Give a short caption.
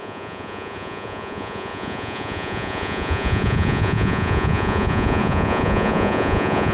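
First-generation BR diesel multiple unit running past at close range: the rumble of its engines and wheels on the rails builds as it approaches, holds steady and loud as the carriages go by.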